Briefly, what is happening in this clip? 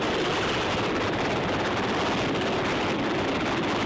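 Loud, steady rush of ship engine noise and wind buffeting the microphone on a vessel's deck at sea, unchanging throughout.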